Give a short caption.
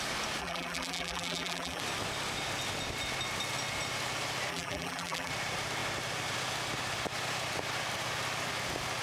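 Small motorbike engine running steadily while riding, under a constant rush of wind and road noise.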